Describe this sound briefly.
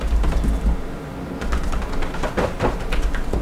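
Light, irregular taps and pats of hands on the body and legs.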